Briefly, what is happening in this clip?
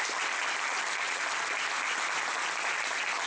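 Audience applauding steadily just after a concert band piece ends.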